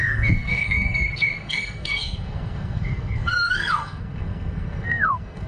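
Asian koel calling: a quick run of about seven short, sharp notes over the first two seconds, then a single call that rises and falls, and a short falling whistle near the end.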